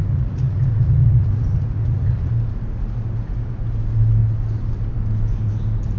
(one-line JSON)
{"title": "Punto Franco Nord, house, Trieste, Italy - somewhere inside, drops", "date": "2013-09-11 16:11:00", "latitude": "45.67", "longitude": "13.76", "altitude": "3", "timezone": "Europe/Rome"}